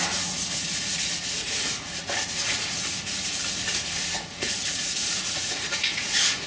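Kitchen towel rubbed over the sanded surface of a 3D-printed ABS part: a dry, scratchy rubbing in repeated strokes.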